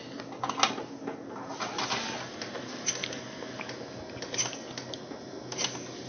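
A handful of short, sharp clicks and handling sounds, scattered and irregular, over a steady low hum from running computer equipment.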